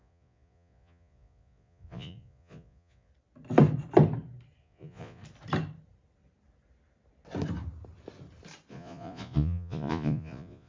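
Ceiling trim strip being pried loose with a screwdriver: a series of irregular knocks and scrapes as the strip shifts against the ceiling, the loudest about four seconds in and again near ten seconds.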